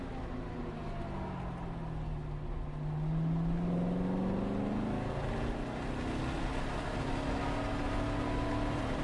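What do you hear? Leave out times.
Chevrolet Corvette C7 Grand Sport's 6.2-litre LT1 V8 heard from inside the cabin, accelerating out onto the track.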